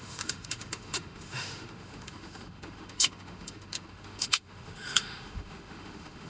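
Steady low rumble inside a car's cabin, with a scattering of short, sharp clicks and taps from handling things in the seats.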